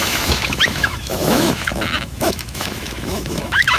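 Zipper on a Vertx EDC backpack's main compartment being pulled open. The zip's rasp is strongest in the first second or so, followed by quieter rustling of the bag's fabric.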